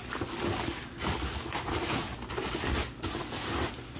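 Plastic packaging and bubble wrap crinkling and rustling as a boxed action figure is handled, with scattered small clicks and taps.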